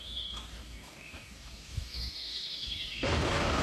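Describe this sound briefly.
Toy farm tractor running, with a steady low engine-like hum.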